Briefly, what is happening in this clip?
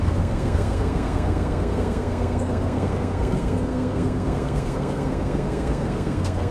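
Diesel railcar heard from its driving cab, its engine and running gear making a steady low drone.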